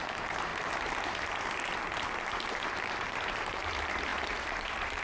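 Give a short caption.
Audience applauding.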